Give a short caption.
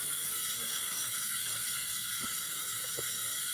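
Steady high-pitched chorus of night insects.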